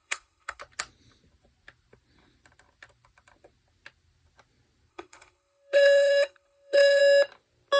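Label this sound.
alarm clock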